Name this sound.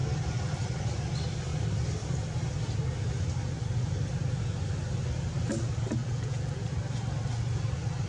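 background rumble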